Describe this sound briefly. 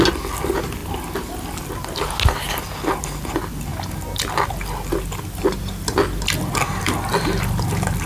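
Two people eating rice and curry with their hands: chewing and biting, with many short sharp clicks scattered throughout.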